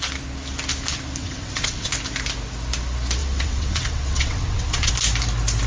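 Plastic 3x3 speedcube clicking as its layers are turned quickly by hand, a fast irregular run of sharp clacks, the loudest about five seconds in.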